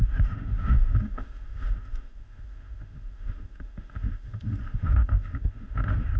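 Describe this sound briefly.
Wind buffeting the microphone of a pole-mounted action camera as a heavy, gusting rumble, over the hiss of a board sliding through deep powder snow.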